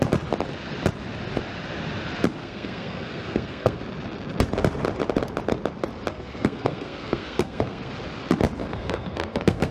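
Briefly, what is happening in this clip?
Aerial fireworks display.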